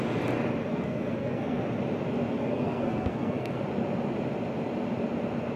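Steady, even drone of outdoor background noise with a faint low hum running through it, and a faint tick about three seconds in.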